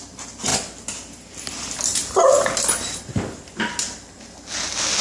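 A dog barking once about two and a half seconds in, with a few faint clicks around it; the dog is excited and begging to be taken for a walk.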